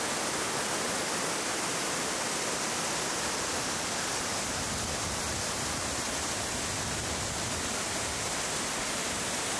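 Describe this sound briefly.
Waterfall cascading over dark rock and splashing into its pool, a loud, steady rush of water.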